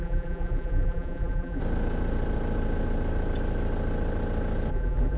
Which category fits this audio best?
Sound effects > Vehicles